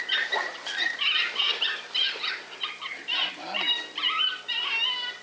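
Coyotes yipping and howling: many short, high, wavering calls overlapping one another in a chorus.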